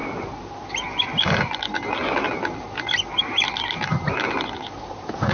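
African wild dog pups twittering and squeaking in short, high chirps as they crowd an adult's mouth, begging to be fed. A few soft knocks from scuffling are mixed in.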